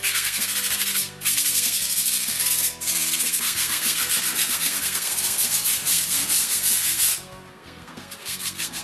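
Hand-sanding a laminate strip with a sanding sponge: long rasping strokes with brief pauses for most of the time, then from about two-thirds through, quicker and quieter short strokes at roughly five a second.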